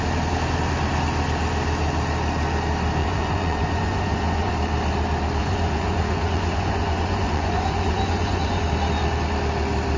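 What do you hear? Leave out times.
Diesel engines of two tractors, a Sonalika 750 and a New Holland 3630, running hard under load as they pull against each other in a tug of war. A steady low drone holds throughout, with faint voices of onlookers over it.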